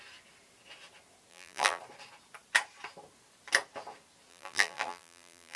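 Handheld plastic heart-shaped craft punch punching hearts out of paper: five sharp clicks, about one a second.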